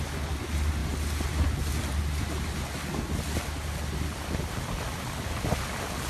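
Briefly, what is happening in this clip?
Wind buffeting the microphone over the wash and splash of choppy water, with a steady low rumble underneath.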